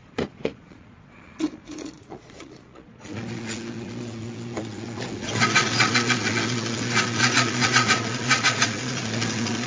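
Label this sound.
pistol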